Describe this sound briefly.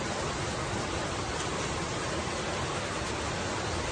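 Heavy rain and a torrent of floodwater making a steady, loud rushing noise.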